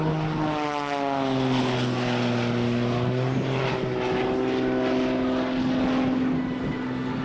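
Pitts aerobatic biplane's engine and propeller running at full power. The note drops in pitch about a second in as the plane passes and pulls up into a vertical climb, then holds steady at the lower pitch.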